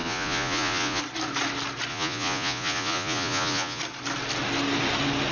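Curing brine stirred by hand in a plastic bucket: a quick, regular scraping of the stirrer against the bucket, several strokes a second. It stops about four seconds in, leaving a steady background hum.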